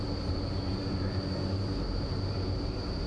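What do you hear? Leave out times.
Indoor vertical wind tunnel running at flying speed: a loud, steady rush of air over a deep fan rumble, with a low hum and a constant high-pitched whine.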